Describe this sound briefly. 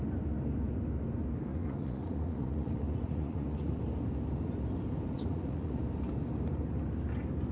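Jet airliner cabin noise in flight: a steady, loud rush of air and engine noise with a low hum underneath, and a few faint clicks.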